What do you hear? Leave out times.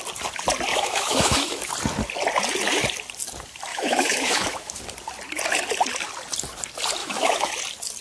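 Paddle strokes in the water beside a small inflatable boat.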